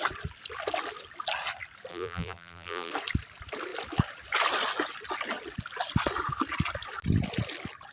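Shallow seawater splashing and sloshing close by as legs wade through it, with irregular small splashes and trickles.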